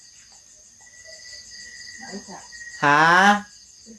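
Insects, crickets by their sound, chirring steadily in a fast, even pulse. About three seconds in, a person cuts across it with a short, rising, questioning 'Ha?'.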